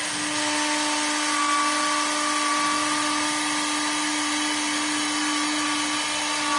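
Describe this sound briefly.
CNC wood lathe with a 3.5 kW air-cooled router spindle, running with a steady tone over a constant hiss as the bit cuts flutes into a slowly turning wooden leg.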